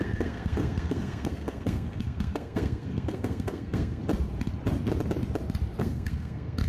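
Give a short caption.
Fireworks barrage: a rapid, unbroken string of shell bursts and crackling reports.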